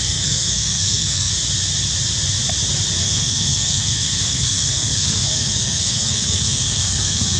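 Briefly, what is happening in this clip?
Steady, high-pitched insect chorus droning without a break, with a low steady rumble underneath.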